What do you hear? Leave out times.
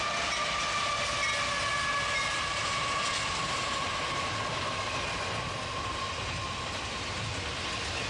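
Double-stack intermodal freight train rolling past: a steady low rumble and rattle of the wheels and cars, with clacking over the rail joints.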